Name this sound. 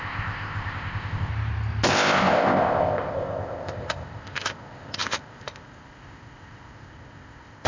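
rifle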